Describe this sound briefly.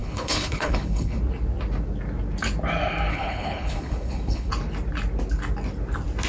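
Close-miked eating: chewing and biting food, with many short crisp clicks and smacks scattered through, over a steady low hum.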